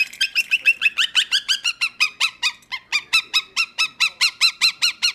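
Monk parakeet (quaker parrot) giving a rapid run of short, high squawks, about five a second, each a quick rise and fall in pitch.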